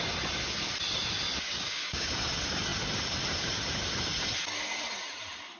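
Bosch GWS angle grinder with its abrasive disc grinding the tip of a 12 mm steel twist drill bit to sharpen it: a steady, harsh grinding noise with a brief break about two seconds in. It fades out about five seconds in, followed by a few light clicks.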